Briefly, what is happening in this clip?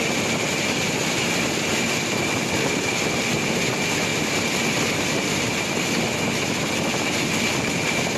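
Open motorised rail inspection car running along the track: a steady drone of its engine and wheels on the rails, with a constant high whine above it.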